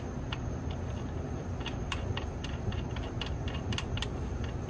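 Light, irregular clicks and ticks, about a dozen in five seconds, at a car's oil pan drain plug as it is being refitted, over a faint steady background noise.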